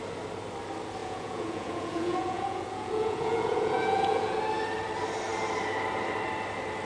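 Live string quartet playing long bowed notes that slide slowly upward in pitch, several tones sounding at once. They swell to their loudest about halfway through, then ease off.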